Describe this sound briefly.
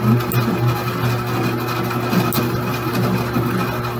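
Steady low electrical hum with faint, irregular clicks of a computer mouse.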